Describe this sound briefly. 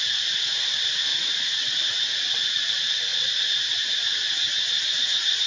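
Steady, high-pitched insect chorus, a continuous buzzing drone that holds without a break.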